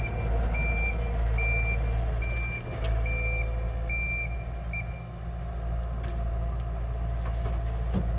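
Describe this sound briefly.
Takeuchi TL150 compact track loader's diesel engine running steadily as the machine works the ground.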